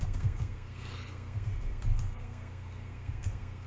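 Computer keyboard typing: a few short clusters of faint keystrokes as a terminal command is typed and entered, over a low steady hum.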